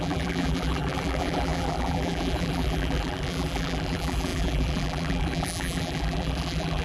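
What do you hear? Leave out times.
Empty potash covered hopper cars of a freight train rolling past, steel wheels clattering over the rail with a steady, loud rumble.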